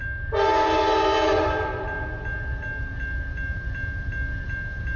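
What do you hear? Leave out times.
Amtrak GE P42DC diesel locomotive's multi-note air horn sounding four blasts, two long, one short and one long, the grade-crossing signal. Under it the rumble of the approaching train grows louder, and a crossing bell rings steadily.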